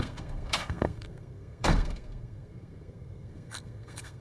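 A door being shut: a few light knocks, then a heavier thud a little before two seconds in, over a low steady room hum.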